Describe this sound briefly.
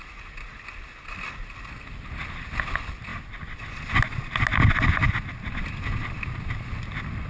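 Skis sliding over packed snow on a downhill run: a steady rushing hiss.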